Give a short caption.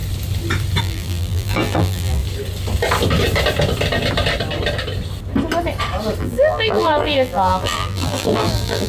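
Metal ladle scraping and clanking against a wok over a gas burner, with food sizzling in hot oil.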